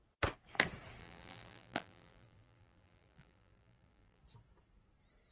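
Two sharp clicks close together, followed by a short fading rustle and a single fainter click; after that only a couple of very faint ticks.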